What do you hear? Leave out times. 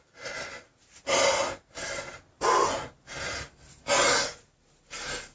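A man breathing hard and rhythmically from the strain of a long set of kettlebell snatches.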